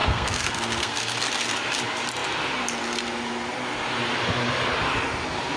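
Shark Navigator Lift-Away Deluxe upright vacuum running steadily on a rug, with a quick burst of sharp clicks and rattles from about a half to two seconds in.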